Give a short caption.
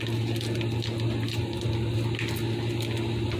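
Thick cheese sauce squished out of a foil pouch into a pan of sauce, with the foil crinkling and scattered small irregular clicks, over a steady low hum.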